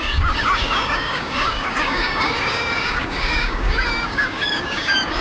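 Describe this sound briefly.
Seabird colony calling.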